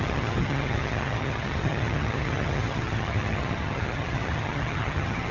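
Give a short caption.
Steady rush of a shallow, fast river running over gravel bars.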